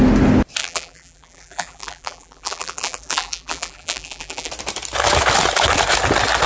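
Paper and cardboard food packaging crinkling and clicking as it is opened and handled, then, from about four and a half seconds in, a continuous rattling rustle of cheese balls being shaken in their cardboard box to coat them in seasoning powder. A brief burst of street traffic noise opens the clip before cutting off.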